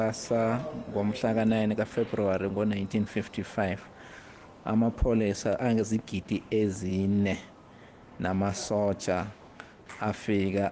Park Station, Johannesburg, South Africa - Sophia Town...
clipping from the original recordings for what became the radio piece LONG WALK abridged.
7 March, ~12:00